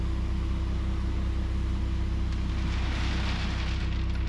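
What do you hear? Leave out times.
Scania R380 truck's diesel engine running steadily while the Schwarzmüller tipper body is raised hydraulically.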